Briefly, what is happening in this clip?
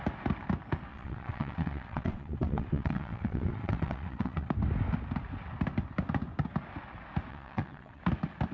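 Fireworks display firing a dense barrage: many shell bursts in quick succession, bangs overlapping with no pause between them.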